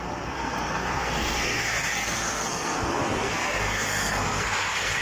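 Rushing outdoor background noise that swells and fades about three times, with a few low rumbling bumps near the end.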